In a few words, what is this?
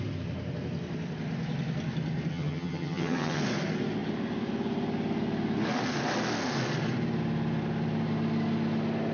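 car engine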